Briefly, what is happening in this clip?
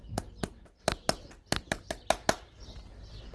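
A farrier's hammer tapping on a steel horseshoe at a horse's hoof.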